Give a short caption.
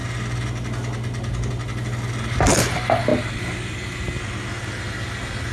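Steady low electrical hum.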